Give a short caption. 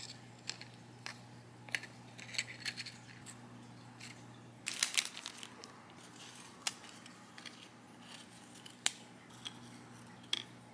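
Plastic snack bag crinkling while round chocolate candies are poured out and clatter onto a wooden board.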